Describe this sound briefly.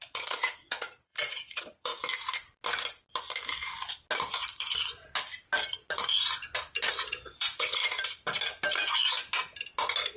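Steel spoon scraping and clinking against a stainless-steel mixer-grinder jar, knocking ground chilli seeds out onto a steel plate: many quick, irregular metal scrapes and taps.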